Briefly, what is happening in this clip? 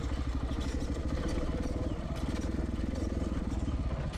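Close-up, onboard sound of a KTM 690 Enduro's single-cylinder four-stroke engine running at a steady, even pace while the bike is ridden along a dirt trail.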